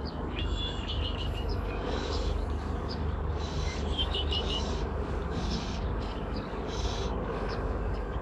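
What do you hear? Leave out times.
Birds calling.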